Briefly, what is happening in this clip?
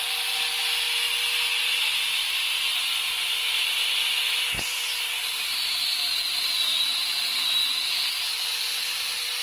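A 4-inch angle grinder fitted with a chainsaw bar and chain, running at full speed and sawing into a young tree trunk.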